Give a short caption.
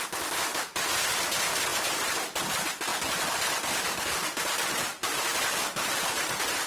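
A Sinturon ni Hudas firecracker string going off in a loud, rapid, unbroken chain of bangs, with a few short breaks.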